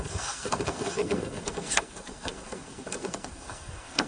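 Footsteps crunching through dry fallen leaves, irregular and denser in the first two seconds, then one sharp knock about four seconds in as the plywood canoe is set down.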